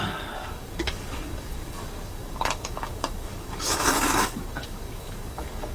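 A man slurping instant noodles from a bowl with chopsticks, the longest and loudest slurp coming about three and a half seconds in. A few light clicks of chopsticks against the bowl come before it.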